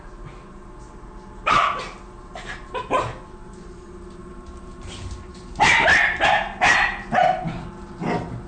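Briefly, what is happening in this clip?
Small white spitz-type dog giving short, sharp playful barks.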